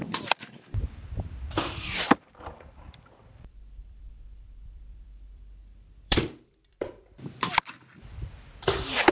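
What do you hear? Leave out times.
Compound bow (APA Mamba 34) being handled and shot: a few light clicks and rustling.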